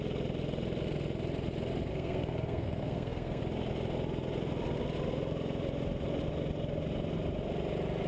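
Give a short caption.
Racing kart's engine running hard, recorded onboard, its pitch rising and falling as the driver accelerates down the straights and lifts for the corners.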